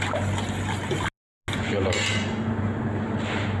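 A whisk swishing through liquid chocolate ganache in a large stainless steel pot, with light clinks of metal on metal; the sound breaks off abruptly a little over a second in.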